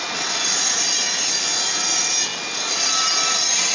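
Evolution R255SMS-DB-Li 36V cordless sliding mitre saw running at speed with a steady motor whine, its blade cutting through a wide board in a test crosscut. The cutting noise comes in about a third of a second in, eases briefly around two and a half seconds, then returns and is loudest near the end.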